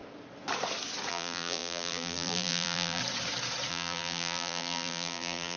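Water running hard from a tap into a large stainless steel stockpot of peeled potatoes, starting suddenly about half a second in and running on steadily.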